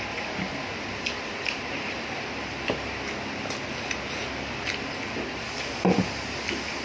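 Eating with the hands: scattered small clicks and smacks of chewing and of fingers working food on a plate, with one louder knock about five and a half seconds in.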